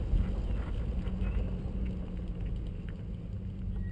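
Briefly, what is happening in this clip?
Vehicle towing an empty boat trailer slowly over asphalt: a steady low rumble of road noise and wind on the microphone, with a few light clicks, easing off as the rig slows to a stop.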